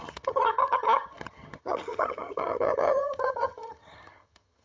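A high-pitched voice yelling and laughing in bursts, without clear words, dying away about four seconds in.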